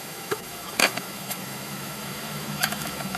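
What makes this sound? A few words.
cassette recorder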